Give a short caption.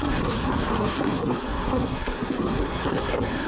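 Mountain bike riding down a rough dirt trail: steady tyre noise on the ground, with constant small clicks and rattles from the chain and frame over the bumps.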